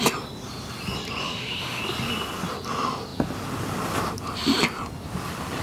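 A person blowing steadily into a coconut-husk tinder bundle holding a glowing char-cloth ember, to bring the ember to flame.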